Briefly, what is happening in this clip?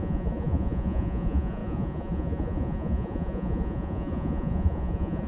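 Airbus A320 cabin noise while climbing: a steady, loud rush of the jet engines and airflow heard through the fuselage.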